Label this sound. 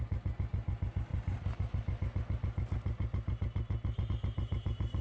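motorcycle exhaust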